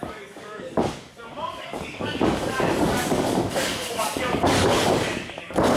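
Wrestlers' bodies hitting the wrestling ring's canvas: a thud about a second in, then a loud slam near the end as a leg drop lands on the mat.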